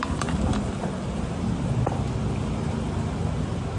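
A few sharp clicks over steady outdoor background noise: two in quick succession at the start and a single louder one about two seconds in, typical of handling noise.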